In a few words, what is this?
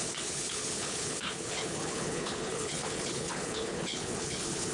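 wok stir-frying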